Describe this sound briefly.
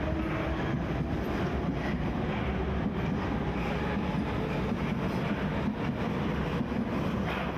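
DT 2 U-Bahn train accelerating out of an underground station: its traction motors whine with a steadily rising pitch over wheel clatter.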